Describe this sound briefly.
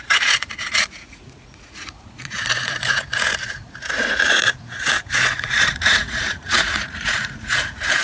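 Steel hand edger scraping along the edge of fresh, wet concrete in repeated back-and-forth strokes with short breaks, rounding off the slab's edge against the formwork.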